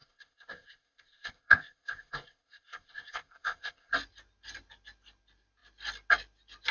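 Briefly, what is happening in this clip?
A small brush scrubbing at a preset potentiometer on a monitor's circuit board to clean off residue: many short scratchy strokes.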